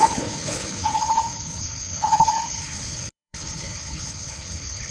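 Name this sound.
bird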